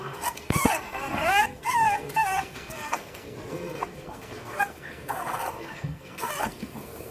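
5.5-week-old puppies whimpering and squealing: a run of high, wavering cries a second or two in, then a few shorter, fainter whimpers.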